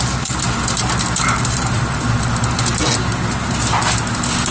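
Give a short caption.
Steak frying in melted butter in a pot: a dense crackling and spitting.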